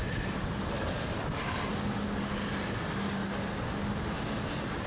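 Steady outdoor ambience: a constant high insect drone over a low hum that comes and goes, with no distinct event.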